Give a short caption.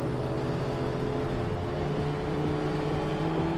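Sportbike engine running at highway speed over a steady rush of wind.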